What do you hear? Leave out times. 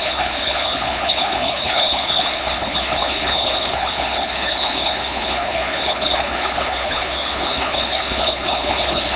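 Caterpillar D8 crawler tractor's diesel engine running steadily under heavy load as it pulls a deep plough through soil, with its steel tracks squealing and clanking.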